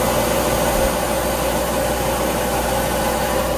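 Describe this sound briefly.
Bandsaw running steadily while resawing a board about eight inches wide, the blade cutting along the length of the board; a constant hum with a steady whine over a noisy hiss.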